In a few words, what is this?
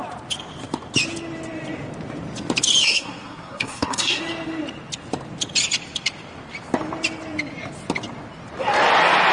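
tennis ball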